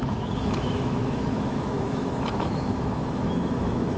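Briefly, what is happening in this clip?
Wind rushing over the microphone and road rumble while riding a Xiaomi M365 Pro electric scooter: a steady, loud noisy rush heaviest in the low end, with faint humming tones coming and going.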